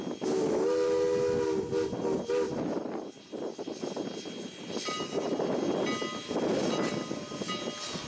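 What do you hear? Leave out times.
Canadian National 89's Pennsylvania Railroad three-chime steam whistle sounds a chord of several notes in the grade-crossing pattern: long, long, short, long.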